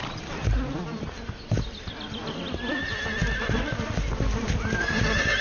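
Konik stallions striking and stamping their hooves on grassy ground as a threat to rivals, with dull thuds about a second and two seconds in. Then a horse gives high-pitched neighing calls, twice.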